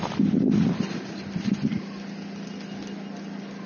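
Curved billhook knife trimming a plum stick, with light knocks of the blade on the wood. A short, low muffled sound comes about half a second in.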